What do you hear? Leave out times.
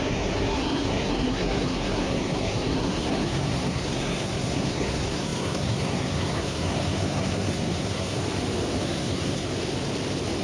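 Freight train passing at close range.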